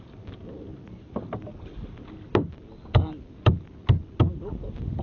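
Five sharp knocks on a small boat's hull in quick succession as a gill net is hauled in over the gunwale, over a steady low rumble of wind and sea.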